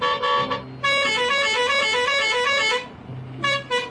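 A vehicle horn honking: a few short toots, then a long blast whose pitch steps up and down like a tune, then more short toots near the end.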